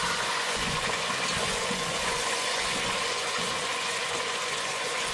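Pork ribs frying in hot oil in a stainless steel pressure cooker pot, a steady sizzle.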